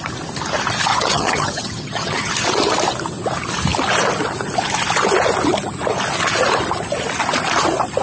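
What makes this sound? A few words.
rustling and splashing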